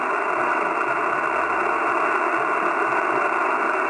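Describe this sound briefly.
Steady static hiss from an Icom IC-756PRO shortwave transceiver receiving on the 20-metre band with no station talking.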